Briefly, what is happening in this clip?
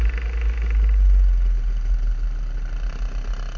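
Dirt bike engine running and revving up and down while riding, with heavy wind buffeting on a helmet-mounted microphone.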